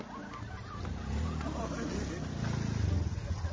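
Small automatic motor scooter engine running as it is ridden, growing louder about two and a half seconds in as it comes up close. Voices talk over it.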